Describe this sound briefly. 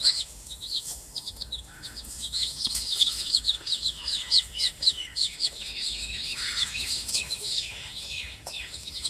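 A brood of young chicks peeping steadily in a dense stream of short, high notes.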